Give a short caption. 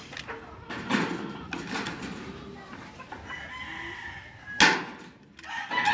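Corded electric hand drill boring rivet holes through the painted sheet-metal seam of a box gutter corner. It starts with a long stretch of drilling whose whine shifts in pitch.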